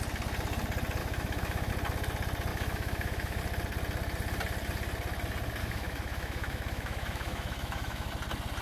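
Compact four-wheel-drive tractor's diesel engine running steadily under load with a fast, even low throb, as it pulls a trenching implement cutting through the soil.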